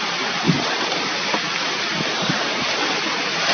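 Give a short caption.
Steady outdoor background hiss with a few short, sharp clicks or rustles scattered through it.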